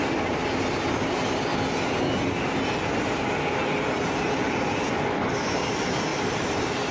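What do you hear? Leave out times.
Hydraulic rubber molding press's power unit running: an electric motor and hydraulic pump giving a steady, noisy drone with a faint whine through it.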